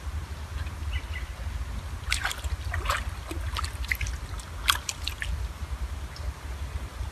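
Water splashing and dripping around a landing net holding a carp in the shallows: a cluster of short splashes in the middle, the sharpest about five seconds in, over a low steady rumble.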